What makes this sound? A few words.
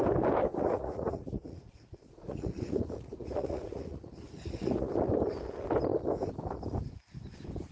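wind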